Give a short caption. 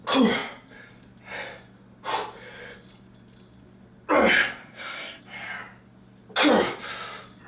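A man's forceful, effortful breathing through a max-rep set of bodyweight pull-ups.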